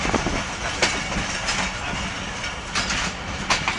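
Passenger train coaches running over rail joints, heard from on board at an open window: a steady low rumble with sharp wheel clicks about a second apart.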